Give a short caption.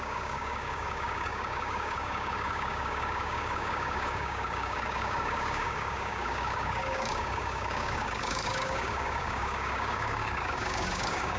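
Old Mack R-series truck's diesel engine idling steadily.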